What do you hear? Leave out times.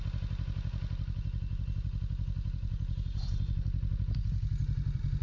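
Motorcycle engine running at low revs, a steady low drone.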